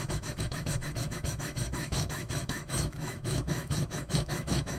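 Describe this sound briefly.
A flat metal file rasping back and forth over the bare die-cast metal body of a Ferrari F50 model car in quick, even strokes.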